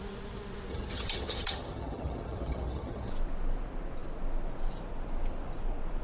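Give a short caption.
Outdoor ambience with insects buzzing.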